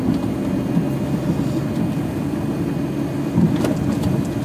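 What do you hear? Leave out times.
Car driving slowly: steady low engine and road noise.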